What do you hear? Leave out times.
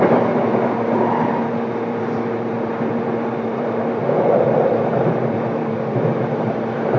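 Running noise inside a JR East E233-7000 series electric train, recorded in motor car MoHa E233-7233: a steady hum under the rumble of the wheels, with groups of clicks from the wheels crossing rail joints.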